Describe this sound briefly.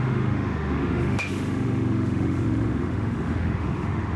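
A baseball bat striking pitched balls in a batting cage.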